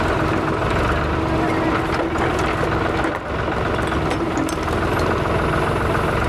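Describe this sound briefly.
Heavy machinery's diesel engine running steadily.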